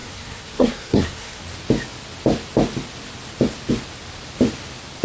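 Dry-erase marker writing on a whiteboard: about ten short, faint strokes and taps as an equation is written out and boxed.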